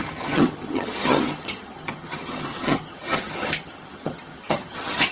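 A cardboard shipping box being handled while its packing tape is cut with a blade: a handful of short scrapes and knocks on the cardboard, spread out with quieter rubbing between them.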